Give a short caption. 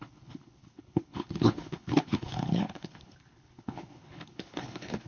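Silver duct tape on a cardboard box being cut with a blade and pulled off by hand.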